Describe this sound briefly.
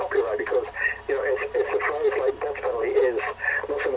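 Continuous speech: a person talking through a thin, narrow-band, telephone-like line.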